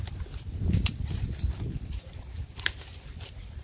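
Fresh coconut palm leaflets rustling and crackling as they are pulled and tucked through a hand-woven panel, with sharp crackles about a second in and again near the three-second mark, over a low rumble.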